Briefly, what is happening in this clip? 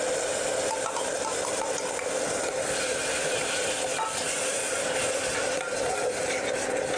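Tomato paste sizzling in hot oil and spices in a pressure cooker pan, while a steel spatula stirs it with repeated scraping and clinking against the metal pot.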